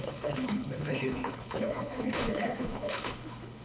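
Hard plastic toys clicking and clattering against a baby walker's plastic tray as a baby handles them, a few sharper knocks among lighter clicks, with a faint voice underneath.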